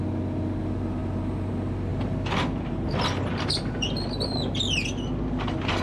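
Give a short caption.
Mini excavator's diesel engine running steadily under load, with a constant hydraulic whine.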